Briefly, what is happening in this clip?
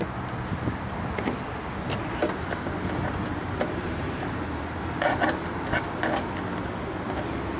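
A flat-blade screwdriver prying plastic push-pin clips out of a truck's plastic radiator cover panel.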